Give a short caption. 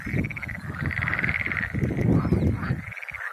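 A chorus of frogs croaking in many overlapping pulsing calls.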